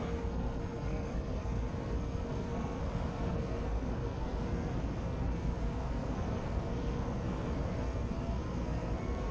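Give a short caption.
Steady diesel engine and road noise inside a fire engine's cab on an emergency run, with a constant whine.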